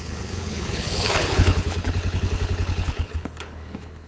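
A motor vehicle engine running with a rapid, even throb. It grows louder over the first second and a half and fades near the end.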